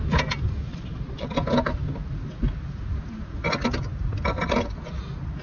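Light metallic clinks and rattles of chopsticks against a small metal bowl as green onions are picked out, in four short clusters, the sharpest about three and a half seconds in.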